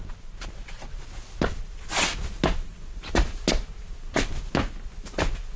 FX Footsteps Limping 01
feet, foley, foot, footstep, footsteps, shoe, step, steps, walk, walking